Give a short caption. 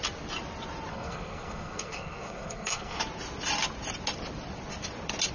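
Light metallic clinks and taps of a homemade metal wood gas stove's parts being handled and fitted together.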